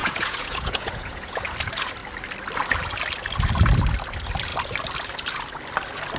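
Spring water trickling and splashing as cupped hands scoop it from a shallow pool among stones, with many small splashes and drips. A brief low rumble comes about three seconds in.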